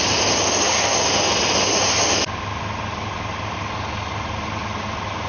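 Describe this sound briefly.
Airbrush spraying paint onto a crankbait lure body: a steady rush of air and paint mist in three long bursts with short breaks between them.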